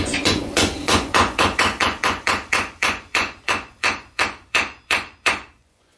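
Hand hammer striking a welding-hot steel bar on the anvil face, forge-welding a scarf joint. The blows come in a quick, even run of about four a second, each ringing briefly. After a short pause near the end, a few slower blows follow.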